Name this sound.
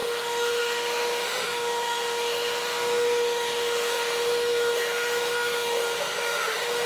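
vacuum cleaner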